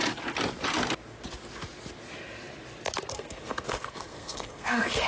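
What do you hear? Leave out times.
Scattered plastic clicks and rustling as hands work inside an inkjet printer with its scanner unit raised.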